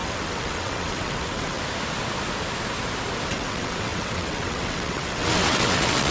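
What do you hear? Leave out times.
Rushing mountain stream cascading over granite slabs and boulders, a steady roar of white water.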